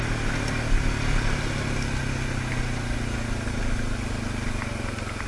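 Dirt bike engine running at low revs, its pitch slowly falling as it eases off, and fading near the end.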